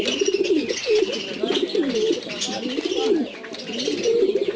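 Black Siraji (Lahore) pigeons cooing almost without pause, a low rolling warble that dips briefly about three and a half seconds in.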